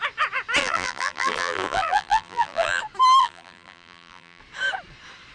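White cockatoo calling in a rapid run of short, chattering squawks that stop about three seconds in, with one more brief call near the end.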